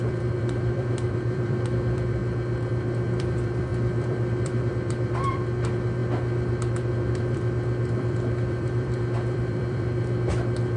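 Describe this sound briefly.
A steady low hum throughout, with faint, scattered small clicks and crunches of a rat nibbling at poison bait pellets.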